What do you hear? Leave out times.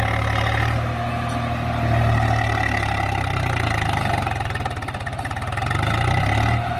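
Swaraj 735 FE tractor's three-cylinder diesel engine running with a loaded trailer.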